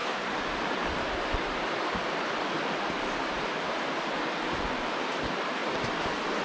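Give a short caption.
The shallow River Wye flowing over stones, a steady rush of water, with a few faint knocks.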